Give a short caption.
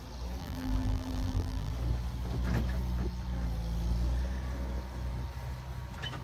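Bobcat skid-steer loader's engine running under load, revving up in two longer louder stretches as the bucket scrapes dirt out of the ditch and the machine backs up, with a few scattered knocks.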